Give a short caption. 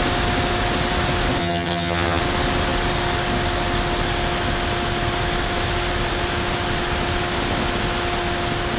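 Onboard sound of a Bixler 2 RC plane in flight: steady rush of air over the airframe with the electric motor's whine held at one pitch.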